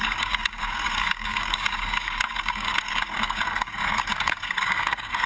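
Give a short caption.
Pedal-powered moonbuggy rolling over a rough gravel and obstacle course: a steady rumbling noise with many small clicks and rattles from the wheels and frame.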